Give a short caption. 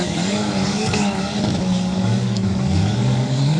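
Several stock car engines revving hard and rising and falling in pitch as the cars race through a dirt-track bend.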